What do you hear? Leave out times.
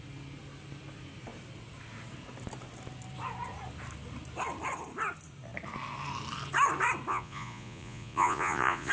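Small Yorkshire terrier barking angrily at an upright vacuum cleaner.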